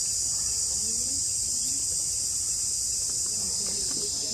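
Steady, high-pitched insect chorus, with faint voices and a low rumble underneath.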